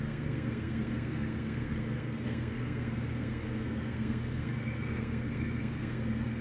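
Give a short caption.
Steady low machine hum that stays even and unchanging throughout.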